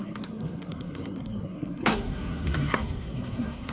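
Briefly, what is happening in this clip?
Scattered light clicks and taps of objects being handled on a work surface.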